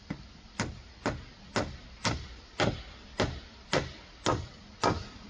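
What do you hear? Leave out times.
Claw hammer nailing into a rough-sawn slab board: one light tap.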